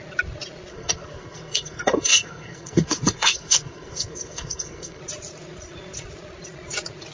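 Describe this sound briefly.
Kitchen sounds around a frying pan of liquid on the stove.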